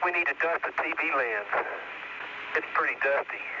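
An Apollo astronaut's voice over the mission radio link: thin, narrow-band speech with a hiss beneath it.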